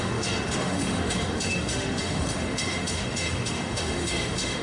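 Amtrak Amfleet passenger coaches rolling past close by, a steady rumble of wheels on rail with a rapid, uneven clatter of clicks and a thin, high, steady squeal over it.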